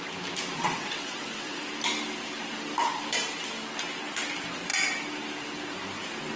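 Metal dog bowl clinking on a tiled floor as a dog eats from it and a person's hand reaches into the food: about nine sharp, ringing clinks at irregular intervals, the loudest about four and a half seconds in.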